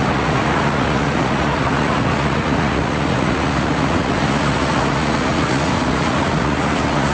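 Steady drone of a fire engine running its pump to supply a charged hose line, mixed with the hiss of the water stream from the nozzle.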